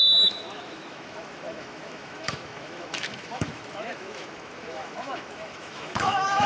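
A referee's whistle blows once near the start, a single high steady blast of under a second. Then come a few sharp slaps of hands on a volleyball during the rally, the loudest a hard hit about six seconds in, followed at once by shouting voices.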